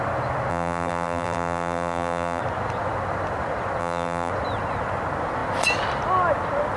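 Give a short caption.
Golf club striking a ball off the tee.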